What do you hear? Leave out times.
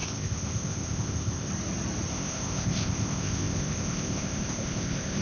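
Steady outdoor background noise: a continuous low rumble under a steady high hiss, with a few faint short high chirps.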